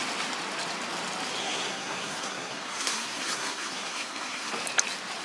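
Steady outdoor hiss with a few brief rustles, and one sharp click about four and a half seconds in.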